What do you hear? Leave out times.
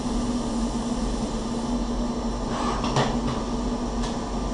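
Hybrid CNC machine running during laser cladding of a turbine blade: a steady hum with a constant tone under a hiss.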